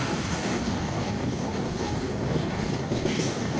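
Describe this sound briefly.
Indian Railways express train running at speed, heard from an open coach door: steel wheels clacking over rail joints under a steady rush of air.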